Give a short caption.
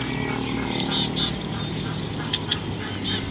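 Outdoor savanna ambience: birds calling and chirping.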